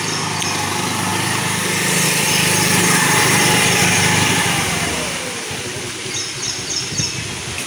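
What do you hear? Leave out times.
A motor vehicle passing by.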